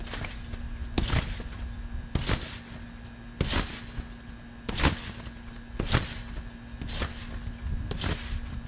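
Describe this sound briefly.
A person bouncing on a wet backyard trampoline.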